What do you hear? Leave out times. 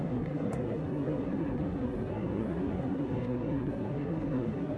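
Steady drone of an Air Asia Airbus A320's jet engines and rushing air heard inside the passenger cabin in flight, even and unbroken, with a few faint steady hums in it.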